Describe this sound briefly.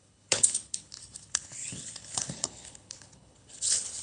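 Irregular clicks, taps and short scraping rubs from multimeter test probes being handled and pressed onto the components of a laptop motherboard while it is checked for short circuits.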